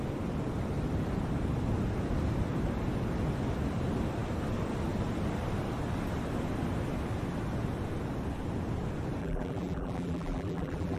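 Ocean waves lapping against the shore: a steady, even rush of surf with no single wave standing out.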